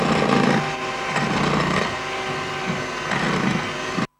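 Electric hand mixer running, its beaters whisking cocoa powder into a thick egg-yolk and sugar mixture in a glass bowl. A steady motor hum swells and eases every second or so as the beaters move through the mixture, and the sound cuts out briefly near the end.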